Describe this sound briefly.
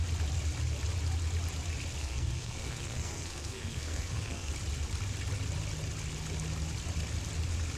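Shallow creek water running and trickling over rocks.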